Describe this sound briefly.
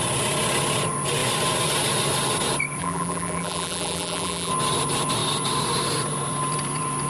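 Wood lathe starting up.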